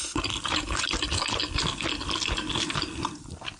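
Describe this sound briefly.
Close-miked chewing and crunching of sauced fried chicken and noodles, wet and crisp mouth sounds.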